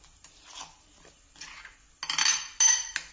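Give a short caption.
Steel spoon stirring and scraping in a glass bowl, mixing gram flour and water into a batter, with scattered clinks.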